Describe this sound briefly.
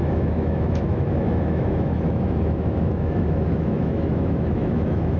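Steady cabin noise of an Airbus A320 in flight, heard from a seat over the wing: a constant jet-engine drone with airflow noise, unchanging throughout.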